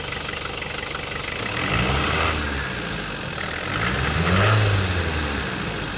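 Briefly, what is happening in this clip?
Nissan TD27 ETi 2.7-litre turbo-diesel engine idling steadily.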